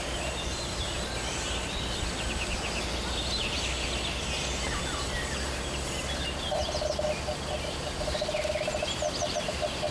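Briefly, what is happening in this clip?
Songbirds chirping and twittering.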